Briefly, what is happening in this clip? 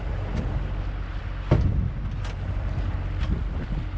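Yamarin 63 DC motorboat under way: a steady low outboard engine drone under wind and water rush.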